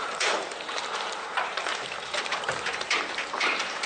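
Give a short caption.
A cat chewing chunks of wet cat food from a plastic tub: a steady run of small, irregular wet clicks.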